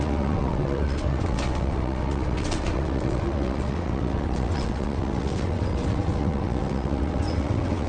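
Scania K94UB bus's 9-litre six-cylinder Scania DC9 diesel running under way, with a whine that drops in pitch about half a second in, as at a gear change of its ZF automatic gearbox, then holds steady. A few light rattles.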